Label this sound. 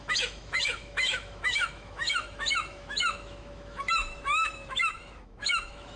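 vulture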